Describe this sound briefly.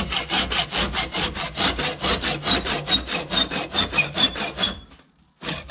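Wide-bladed hand saw cutting a thin metal strip held in a vise, with fast, even back-and-forth strokes.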